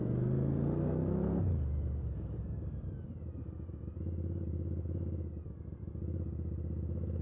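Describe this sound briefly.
Motorcycle engine heard from the rider's seat while riding slowly through city traffic.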